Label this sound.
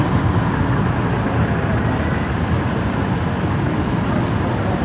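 road traffic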